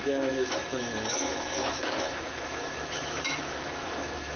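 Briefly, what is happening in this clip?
Benchtop drill press running and drilling through welded metal, its motor humming steadily while the bit cuts.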